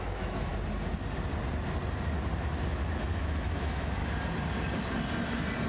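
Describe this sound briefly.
A diesel-hauled intermodal freight approaches with a low, steady rumble.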